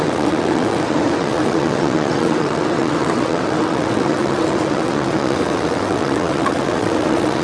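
A steady, even mechanical hum with a faint low tone, unchanging throughout.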